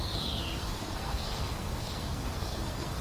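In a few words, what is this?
ambient noise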